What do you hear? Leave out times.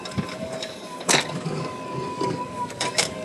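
JCB 3DX backhoe loader digging with its rear bucket: the engine and hydraulics run with a steady whine while the bucket scrapes and knocks against stony soil, giving many sharp clicks and knocks.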